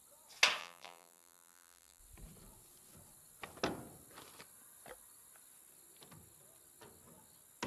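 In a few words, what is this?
cordless drill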